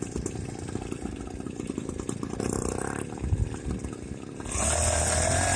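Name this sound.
motorcycle engine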